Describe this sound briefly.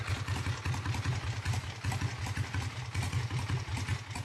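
1979 Harley-Davidson Ironhead Sportster's V-twin engine running at idle, a steady low, pulsing exhaust beat.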